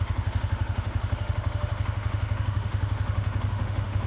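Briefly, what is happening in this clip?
Yamaha Sniper 150 MX's single-cylinder four-stroke engine idling steadily, heard close to the engine, with a clattering tick in its running. This is the 'lagatok' (clack) that others say it has, which the owner holds to be the bike's normal sound.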